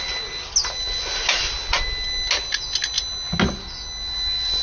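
A handful of sharp metallic clicks and taps, irregularly spaced, from the compression tester's gauge and brass hose coupling being handled; the last, about three and a half seconds in, carries a dull knock.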